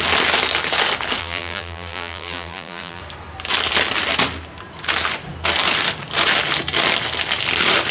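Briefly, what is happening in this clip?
Plastic packaging crinkling in irregular bursts as hands open a white plastic courier mailer and handle the clear plastic bag inside.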